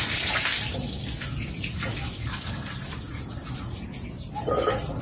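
Water thrown from a plastic scoop splashing onto a dog and its wire cage, one splash in the first second, over a steady high drone of insects.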